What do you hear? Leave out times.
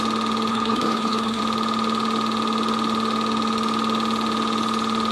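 8mm film projector running, a steady mechanical whir with a constant hum.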